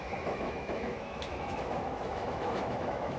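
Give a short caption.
Running sound of a JR East E235 series Yamanote Line electric train with a Mitsubishi SiC-VVVF inverter.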